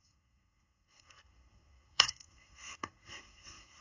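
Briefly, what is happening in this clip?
Light clicks and taps from handling small metal parts and tweezers.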